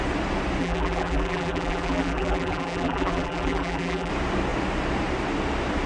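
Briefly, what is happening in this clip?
Inside a New York City R62A subway car running on the line: a steady rumble of wheels and traction motors on the track, with a low hum underneath.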